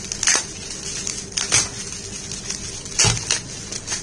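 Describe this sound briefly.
Clear plastic wrapping crinkling and crackling in short, irregular bursts as it is pulled off a battery by hand.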